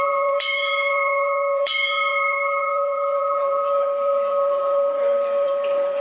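A large bell struck three times about a second and a quarter apart, the first stroke right at the start, its ringing tone then held and slowly dying away.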